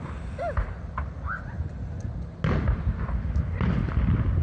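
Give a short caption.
Aerial fireworks shells bursting in the sky: a run of sharp booms, some close together.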